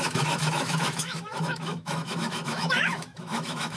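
Hand saw cutting through a wooden board, with quick, steady back-and-forth strokes rasping through the wood and two short breaks in the strokes.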